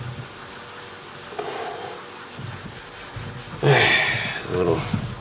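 Fine Scotch-Brite scouring pad scrubbed back and forth over a metal oven pan coated in foamy cleanser, a steady rubbing that gets louder for about a second and a half some three and a half seconds in.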